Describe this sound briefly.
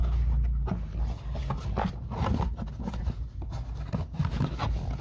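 Cardboard mailer box being opened by hand.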